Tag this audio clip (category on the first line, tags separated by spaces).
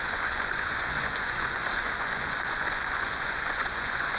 Soundscapes > Nature
field-recording raspberry-pi sound-installation Dendrophone weather-data data-to-sound artistic-intervention phenological-recording natural-soundscape modified-soundscape alice-holt-forest nature soundscape